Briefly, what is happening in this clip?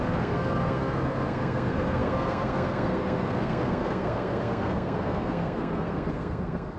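Two-stroke Rotax 503 engine of a Polaris Indy Trail snowmobile, heard from the seat while riding.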